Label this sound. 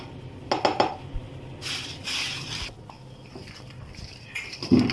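hand blender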